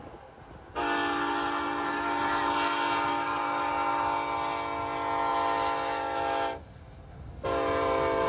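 Union Pacific SD70ACe diesel locomotive's air horn sounding in separate blasts: the tail of one blast, a long blast of about six seconds, then a short blast about a second long. This long-long-short-long sequence is the grade crossing warning signal.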